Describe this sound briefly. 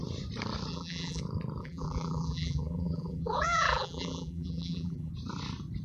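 Stray male tabby cat purring steadily while being stroked, and giving three meows that rise and fall in pitch.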